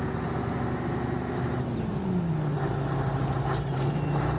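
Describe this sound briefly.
Scania V8 diesel truck engine running.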